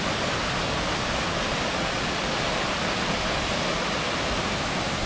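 Steady rush of a mountain stream cascading over rocks below a waterfall.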